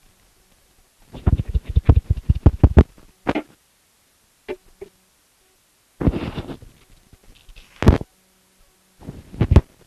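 A quick run of sharp knocks on an aluminium cooking pot, then a few single knocks and short scrapes, as blended pepper, tomato and onion is emptied into the pot of steamed meat.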